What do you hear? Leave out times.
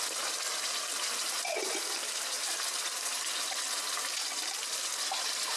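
Jackfruit pieces in oil and barbecue sauce sizzling in a frying pan: a steady crackling hiss.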